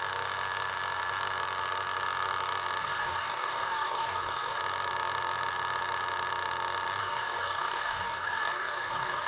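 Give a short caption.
RC car running steadily on a roller dyno: an even mechanical whine with several fixed pitches that neither rises nor falls.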